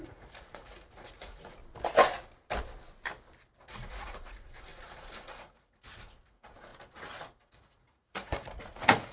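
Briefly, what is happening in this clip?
Trading-card packaging being handled: crinkling wrapping and foil packs as a hobby box of card packs is opened, with a few sharp rips.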